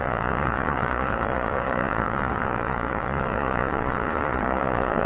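O scale model train running along the track, heard from a camera riding on a gondola car: a steady rolling rumble of wheels on rail with a few faint ticks.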